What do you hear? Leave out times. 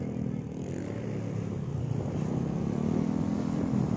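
Small supermoto-style motorcycles riding laps, their engines revving up and dropping back again and again as they accelerate and slow through the corners.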